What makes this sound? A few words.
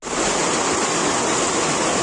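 rain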